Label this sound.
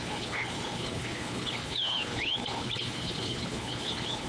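birds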